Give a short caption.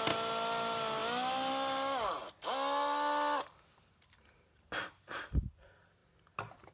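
Cordless drill with a small bit drilling slowly into thin metal, starting the holes before the full-size bit.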